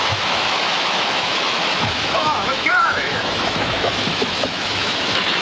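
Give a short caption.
Soundtrack of a film fistfight.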